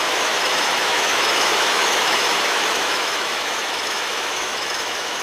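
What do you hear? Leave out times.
Nature-sound ambience from a soundtrack: a steady rushing noise with faint, high, cricket-like chirping, swelling slowly in level.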